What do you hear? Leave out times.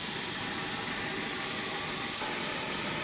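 CNC plasma table's air plasma torch cutting steel plate: a steady, loud hiss of arc and compressed air, with a few abrupt jumps in level.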